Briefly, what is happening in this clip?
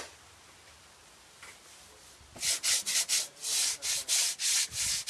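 Hand sanding of a car's painted fender with sandpaper on a sanding block: rapid, even back-and-forth scratching strokes.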